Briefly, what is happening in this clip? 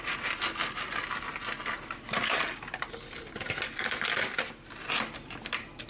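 A plastic bag of bacon bits crinkling and rustling as it is shaken out over shredded cheese in a slow cooker.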